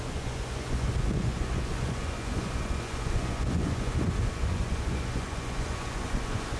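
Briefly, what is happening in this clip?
Motorboat engine running steadily under way, mixed with rushing wake water and wind on the microphone.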